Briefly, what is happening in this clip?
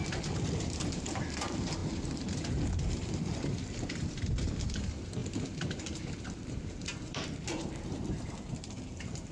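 Hail mixed with rain falling on a concrete driveway: a steady hiss of rain with scattered sharp ticks of hailstones striking the ground.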